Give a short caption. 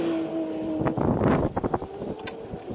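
Quarter-inch ratchet clicking as it drives the 10 mm hold-down bolt of an ignition coil.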